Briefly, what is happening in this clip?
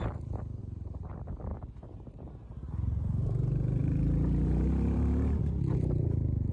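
Royal Enfield Bullet motorcycle's single-cylinder engine running under way, with wind buffeting the microphone.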